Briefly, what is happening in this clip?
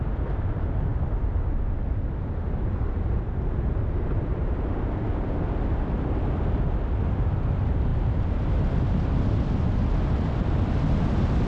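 Car driving, with a steady rumble of road and engine noise and wind on the microphone.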